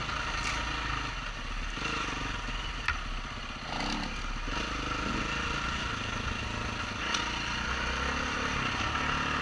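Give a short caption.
A 2016 KTM 350 EXC-F single-cylinder four-stroke dirt bike running steadily under way on a dirt trail, heard from a camera mounted on the rider.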